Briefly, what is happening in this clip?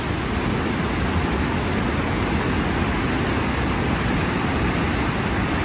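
Niagara River whitewater rapids rushing: a steady, dense wash of water noise with no letup. There are small sudden shifts in level.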